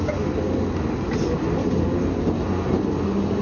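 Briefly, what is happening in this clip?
Iyotetsu Moha 50 streetcar running on street track, a steady rumble of wheels and motor.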